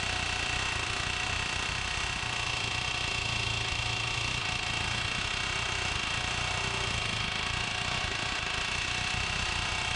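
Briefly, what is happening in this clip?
Chicago Pneumatic CP717 air hammer running continuously, its sharp chisel bit hammering rapidly against a steel rivet head on a truck frame rail to cut the rivet off. The rapid blows go on steadily with a constant high-pitched ring over them.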